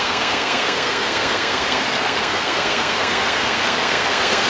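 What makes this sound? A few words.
rain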